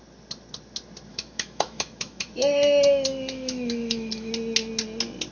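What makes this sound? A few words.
slime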